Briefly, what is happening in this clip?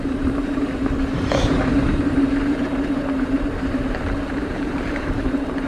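Mountain bike rolling fast down a packed dirt fire road: a steady hum from the spinning wheels over a rush of wind on the microphone, with a few sharp clicks and rattles from the bike.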